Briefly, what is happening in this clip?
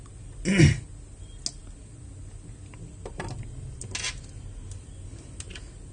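Scattered faint clicks and rustles of hands handling wires, a small relay module and a screwdriver on a desk.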